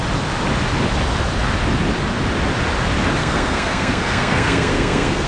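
Wind buffeting the microphone over the steady wash of surf breaking on a rock ledge.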